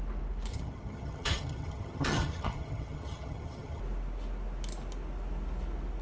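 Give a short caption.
Several short, sharp clicks at irregular intervals from clicking through menus on a laptop.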